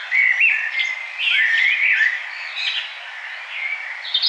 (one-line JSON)
{"title": "St Barnabas Rd, Cambridge, UK - Dawn chorus circa June 1998", "date": "1998-06-01 04:30:00", "description": "Dawn chorus, garden of 9 St Barnabas Rd, circa June 1998. Recorded with Sony Pro Walkman and ECM-929LT stereo mic.", "latitude": "52.20", "longitude": "0.14", "altitude": "20", "timezone": "Europe/London"}